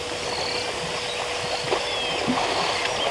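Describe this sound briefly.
African elephants wallowing in a waterhole, water sloshing and splashing around their bodies, with a couple of sharper splashes.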